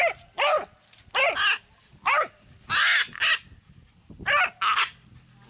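Young dog barking repeatedly: about ten short, high barks, often in quick pairs.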